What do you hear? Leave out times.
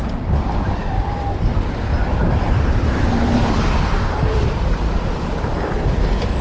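Steady wind rumble on the microphone and road noise from a bicycle riding at speed along a city street, with traffic in the background.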